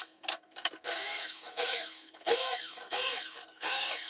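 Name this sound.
electric drill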